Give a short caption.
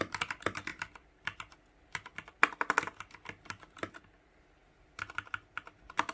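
Typing on an iKBC Poker II 60% mechanical keyboard with Cherry MX Red linear switches and PBT keycaps: quick runs of keystroke clacks in irregular bursts with short pauses between them.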